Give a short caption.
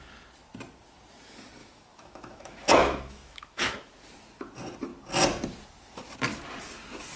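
Hand chisel paring a notch in hardwood.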